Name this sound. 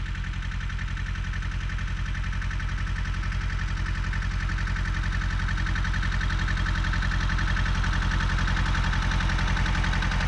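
tractor engine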